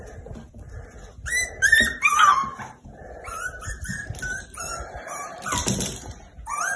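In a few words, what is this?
puppy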